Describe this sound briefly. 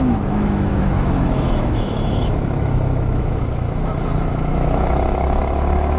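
Yamaha R15 V4's 155 cc single-cylinder engine accelerating.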